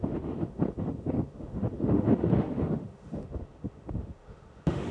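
Wind buffeting the microphone outdoors: a loud, rough rumble with irregular gusty thumps. It changes abruptly to a steadier rush near the end.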